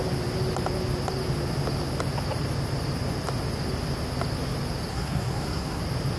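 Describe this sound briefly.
Steady high-pitched chorus of crickets, with a few faint clicks scattered through it.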